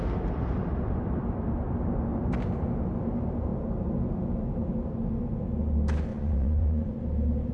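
Cinematic sound-design intro: the fading tail of a deep boom gives way to a steady low rumbling drone with a sustained low hum underneath. A few soft low pulses come near the end.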